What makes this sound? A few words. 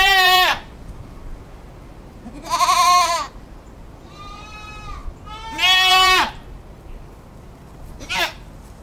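goat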